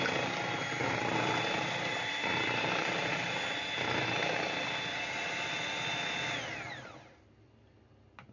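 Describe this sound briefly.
Electric hand mixer running steadily with a whine, its twin wire beaters churning wet banana batter in a bowl.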